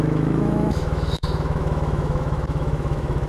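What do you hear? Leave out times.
Royal Enfield Bullet's single-cylinder engine running while riding on the road.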